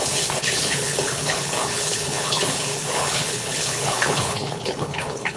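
Kitchen sink faucet running as hands are washed under it, with a few light splashes; the water shuts off about four and a half seconds in.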